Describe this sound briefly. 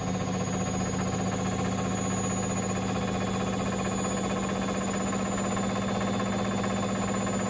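Baumatic BDI1485D4E washer dryer running, a steady motor hum with fainter high whining tones, unchanging throughout.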